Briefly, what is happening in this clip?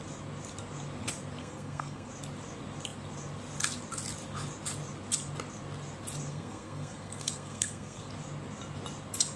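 A person biting and chewing food eaten by hand, including crisp bites of raw cucumber: irregular sharp crunches and smacks scattered throughout, over a steady low hum.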